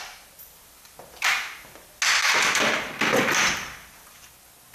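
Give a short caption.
Knocks and clatter of an office chair's five-star base and its casters being handled and set about.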